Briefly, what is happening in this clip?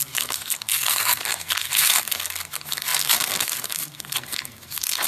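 A 2018 Topps Allen & Ginter baseball card pack's wrapper being torn open and crinkled in the hands.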